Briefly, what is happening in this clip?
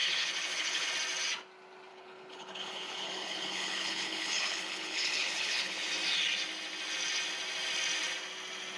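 Turning tool cutting into a pale wood blank spinning on a Laguna wood lathe, a loud scraping shear in three long passes with short pauses, over the lathe motor's steady hum.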